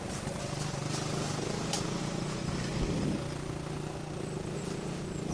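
Off-road trail motorcycle engine running steadily at low revs, its note shifting slightly about halfway through, with a sharp click about one and a half seconds in.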